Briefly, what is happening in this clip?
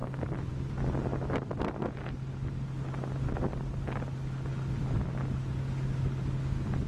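Motorboat engine running steadily at cruising speed, a constant low hum, with wind buffeting the microphone in irregular gusts.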